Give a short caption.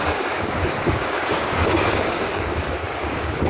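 Small sea waves washing and splashing over shoreline rocks, with wind buffeting the microphone.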